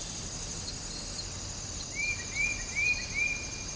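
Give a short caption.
Steady high-pitched insect chorus.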